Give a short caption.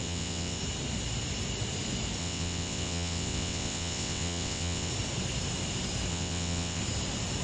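A chorus of insects calling: a steady high-pitched trill.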